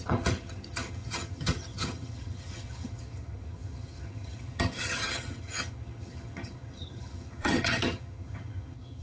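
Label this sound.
kitchen knife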